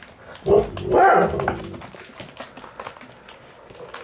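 Doberman puppy barking twice about half a second in, a short bark and then a longer one, followed by faint light ticks.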